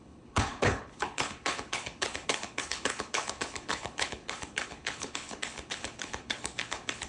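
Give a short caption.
A deck of tarot cards being shuffled by hand.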